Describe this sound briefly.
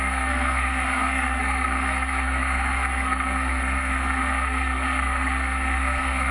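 Jet boat's engine running steadily with the boat under way, over the rush of water along the hull.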